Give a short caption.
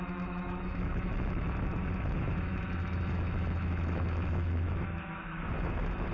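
DJI F450 quadcopter's electric motors and propellers running, a steady droning hum.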